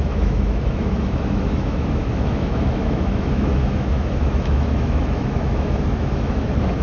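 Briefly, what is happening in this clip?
Diesel engines of hydraulic crawler excavators running steadily under work, a low constant rumble.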